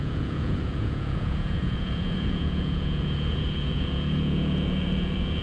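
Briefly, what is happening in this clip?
Honda Winner X motorcycle engine running under way, a loud steady drone whose pitch drifts up and down a little.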